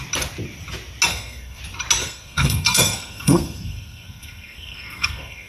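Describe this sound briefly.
Light, scattered metallic clicks and taps of a bolt and hand wrench as the proportioning valve bracket is fastened below the brake master cylinder.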